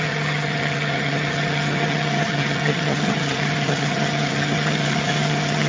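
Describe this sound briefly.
Outboard motor running at a steady cruising speed, driving a small boat along a river, with water rushing past the hull.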